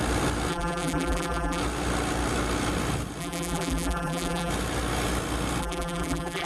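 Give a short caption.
A 1995 JCB 214S backhoe loader's diesel engine idling steadily.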